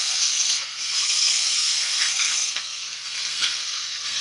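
TIG welding arc hissing steadily on a square metal tube, with a low electrical hum underneath.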